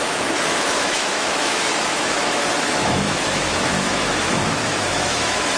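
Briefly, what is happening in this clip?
Loud, steady machinery noise of a running PET bottle filling and packing line.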